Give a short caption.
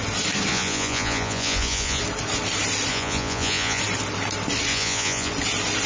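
Raw tuna pieces being mixed by hand in a metal bowl to coat them with chilli powder, turmeric and salt for marinating: wet squelching and rustling that swells and fades in repeated strokes, with a few light clicks of the pieces against the bowl.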